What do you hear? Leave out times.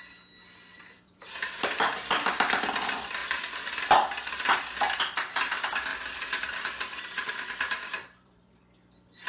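A one-pound Fingertech Viper antweight combat robot driving on a granite countertop: scattered knocks and rattles.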